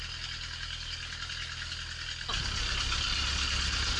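Outrigger boat's engine running steadily under a haze of wind and water noise, growing louder about two and a half seconds in.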